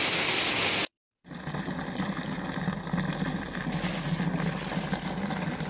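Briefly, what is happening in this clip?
High-pressure washer spraying water across a wet poultry-house floor, a steady loud hiss.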